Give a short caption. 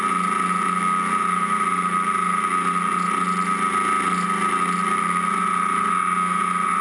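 Electric motors and propellers of an FPV tricopter in flight, heard from its onboard camera: a steady buzz with a high whine that holds a nearly constant pitch.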